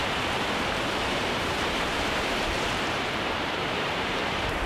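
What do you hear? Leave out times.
Steady rushing noise of open beach ambience, like surf washing on the shore.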